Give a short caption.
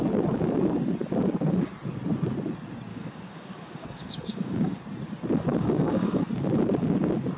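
Wind buffeting the microphone throughout, with brief high bird chirps.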